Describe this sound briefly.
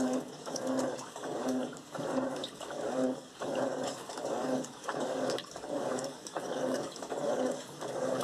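Electrolux Turbo Limpeza LM08 top-loading washing machine agitating a load in water. The agitator swishes back and forth in a steady rhythm, each stroke a surge of sloshing water over the motor's hum.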